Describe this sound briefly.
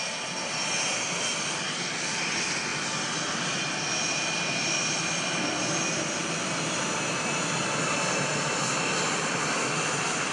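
L-39C Albatross jet trainer's single turbofan engine passing overhead in an aerobatic display.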